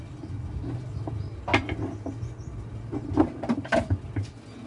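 A few sharp metal clicks and knocks of hand tools and loose parts on a small gasoline engine being taken apart, over a steady low hum.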